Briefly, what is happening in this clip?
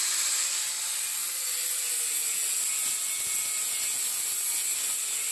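Angle grinder running steadily with its disc grinding the metal of a 1969 Dodge Charger's front end panel at a grille opening.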